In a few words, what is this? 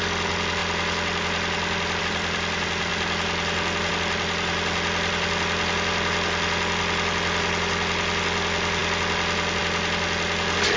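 car engine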